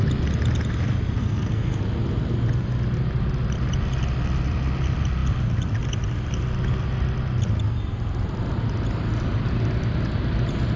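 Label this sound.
motorbike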